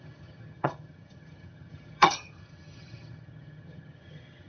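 Two sharp clinks of kitchenware, a small one about a second in and a louder one just after two seconds that rings briefly, over a low steady hum.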